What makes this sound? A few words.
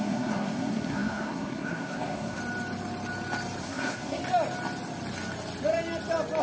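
forklift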